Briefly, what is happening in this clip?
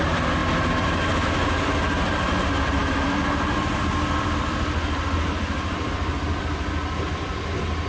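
A Class 66 diesel locomotive's two-stroke EMD engine passes close by, hauling a freight train.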